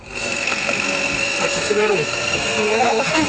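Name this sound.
vending machine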